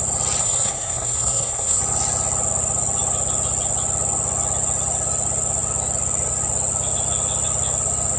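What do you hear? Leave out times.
Insects, crickets, keeping up a steady high-pitched drone, with faint small chirps now and then.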